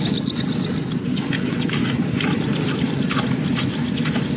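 Cast net being gathered in the hands, its mesh and lead-weighted chain giving light irregular clicks and rustles over a steady low rumble. A faint high chirp pulses evenly throughout.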